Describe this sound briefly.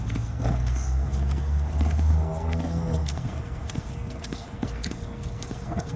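Someone walking on a concrete sidewalk pushing a pet stroller.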